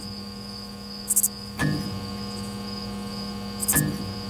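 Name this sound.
electrical hum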